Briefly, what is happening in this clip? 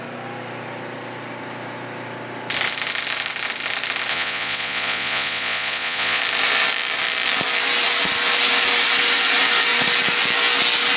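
Tesla coil being switched on.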